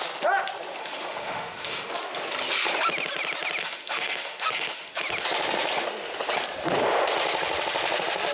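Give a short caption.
Airsoft rifles firing several rapid full-auto bursts.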